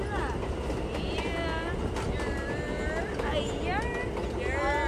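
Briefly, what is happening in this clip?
Train running on the rails, heard from inside the car: a steady rumble and rattle.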